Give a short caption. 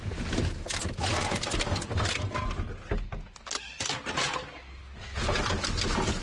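Rubbish being rummaged by hand in a dumpster: plastic bottles crinkling and cardboard, cans and packaging rustling and knocking in a dense, irregular run of clicks and scrapes, over a steady low rumble.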